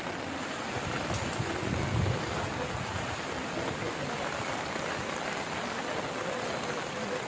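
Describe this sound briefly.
Steady rain falling on and around a corrugated metal roof, an even hiss throughout, with a few brief low swells.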